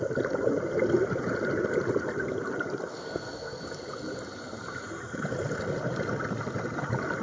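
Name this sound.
underwater ambience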